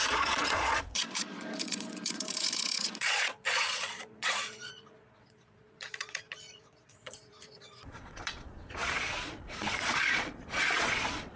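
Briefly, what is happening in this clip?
Aluminium fence and mitre gauge of an Einhell TE-CC 250 UF table saw being fitted and slid, metal scraping and rubbing on metal.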